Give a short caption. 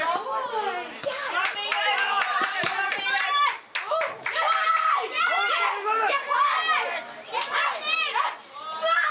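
Voices of footballers and onlookers calling out across an outdoor pitch during open play, with several sharp knocks or claps among them.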